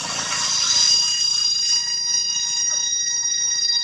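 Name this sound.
insects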